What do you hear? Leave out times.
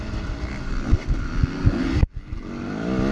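Motocross bike engine heard from on board, revving hard and easing off again and again, its pitch climbing and falling, with several sudden short drops where the throttle is shut.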